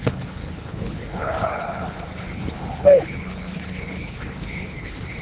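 A macaque gives a short, sharp squeak that falls in pitch, a little past halfway, the loudest sound here; a rougher, brief call comes about a second in, over a faint steady background hum.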